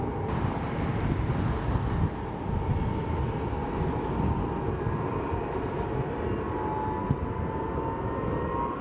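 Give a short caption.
Tupolev Tu-154M's three rear-mounted turbofan engines running, a whine over a steady rush of jet noise heard from a distance.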